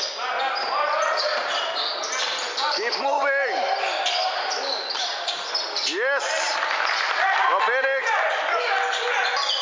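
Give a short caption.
Basketball game sounds in an echoing sports hall: the ball bouncing on the hardwood court, sneakers squeaking several times, and players and bench calling out indistinctly.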